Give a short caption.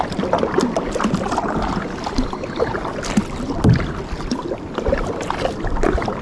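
Rushing river water around a kayak, loud and steady.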